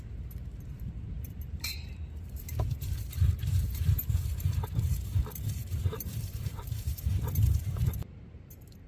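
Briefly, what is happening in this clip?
Stone roller rolled and rubbed back and forth on a flat stone grinding slab (ammikkal), grinding a chilli masala.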